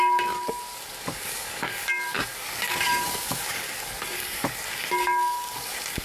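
Chopped onions and green chillies sizzling in hot oil while a perforated metal ladle stirs them, scraping and clanking against the metal pot. About six strikes ring out over the sizzle.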